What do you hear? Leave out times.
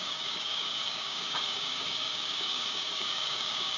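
Large sawmill band saw running steadily.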